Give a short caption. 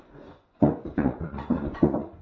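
Wooden boards being prised and pulled off a wall: irregular knocks and thuds of timber, several in quick succession, with quieter gaps in between.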